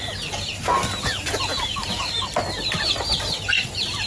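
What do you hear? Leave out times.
A flock of chickens clucking, with chicks cheeping among them.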